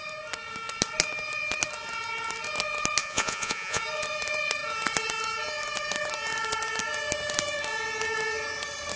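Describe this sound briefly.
Two-tone emergency-vehicle sirens, several sounding at once and out of step, alternating high and low over the sharp cracks and pops of a burning garden shed.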